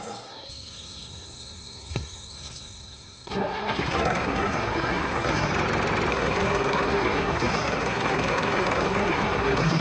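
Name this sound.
engine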